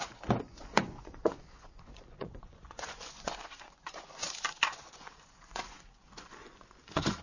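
Irregular knocks and clicks, a dozen or so unevenly spaced, some louder thuds among them.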